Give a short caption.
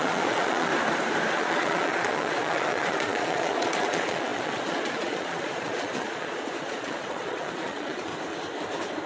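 O-scale model passenger train rolling past on its track, a steady rumble with scattered clicks from the wheels.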